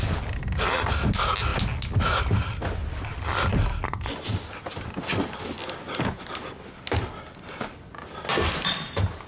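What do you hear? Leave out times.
A deep rumbling boom fading away.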